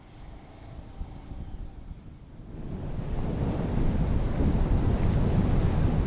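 Sea surf breaking against a rock breakwater, with wind buffeting the microphone. It starts suddenly about two and a half seconds in, after a quieter stretch of wind rumble.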